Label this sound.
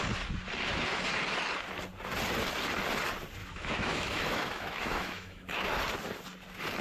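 skis on snow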